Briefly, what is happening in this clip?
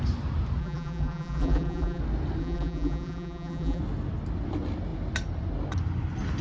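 Steady low rumble of road traffic from a nearby expressway interchange.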